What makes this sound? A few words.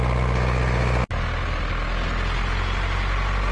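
tractor engine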